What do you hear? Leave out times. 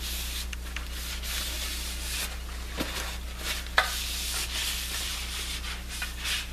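Cloth rubbing over a carved wooden walking stick, wiping gel stain on and off as a glaze, in repeated soft swishes.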